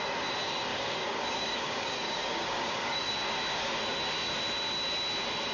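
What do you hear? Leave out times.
Boeing 767-300 freighter's twin jet engines idling at a standstill, a loud steady rush with a high whine.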